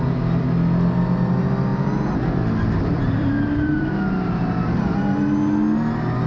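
Onboard sound of a Ligier racing car's engine at speed, heard from inside the cockpit. The engine note falls and then rises again partway through.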